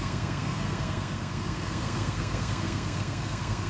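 Tour boat's engines running steadily under way, a constant low drone over the rush of water churned up in the wake.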